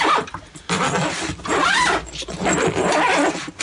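Zipper on a cloth suitcase being pulled open around its edge in several long strokes.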